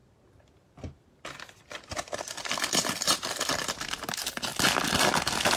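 Foil wrapper of a baseball card pack being torn open and crinkled by hand. It starts about one and a half seconds in, after a near-silent pause, and gets louder toward the end.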